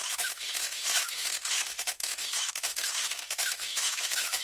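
Camera shutter firing in a rapid, continuous burst: a dense stream of sharp clicks.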